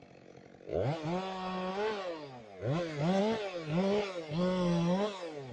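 A two-stroke chainsaw ticks over quietly at idle. About half a second in it is throttled up sharply to full speed and bites into a felled conifer log. Its engine note sags and picks up again several times as the chain cuts through the wood.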